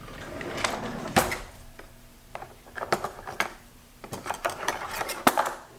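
Clicks and light knocks of objects being handled and shifted about inside a kitchen drawer, in a series of separate clatters with a cluster near the end. A faint steady hum runs underneath.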